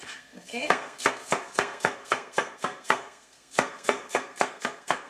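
A knife chopping green onions on a cutting board, striking the board rapidly at about four strokes a second, with a brief pause about three seconds in.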